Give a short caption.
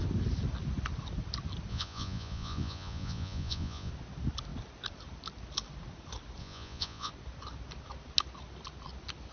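Close-up biting and chewing of raw guava slices, with many sharp, crisp crunches throughout.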